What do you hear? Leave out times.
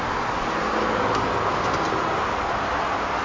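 Road traffic on a city street: cars passing.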